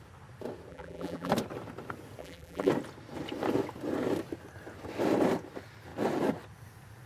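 A drain plug is unscrewed from a Subaru Sambar's manual transmission, then gear oil pours from the drain hole, heard as a few faint, uneven bursts of splashing about half a second each.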